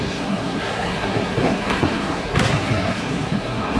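Gymnasium room noise with faint distant voices and one sharp thud about two and a half seconds in.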